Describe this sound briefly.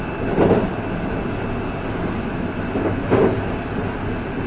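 JR West 223 series electric train running along the track, heard from the cab.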